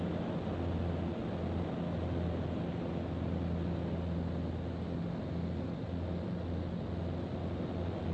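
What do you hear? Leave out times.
The piston engine and propeller of an open-cockpit aerobatic biplane, droning steadily in flight, with heavy wind rush as heard from the cockpit.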